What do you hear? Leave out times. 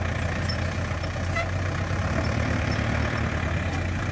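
Light dump truck loaded with sand, its diesel engine running steadily at low revs as it creeps across soft sand.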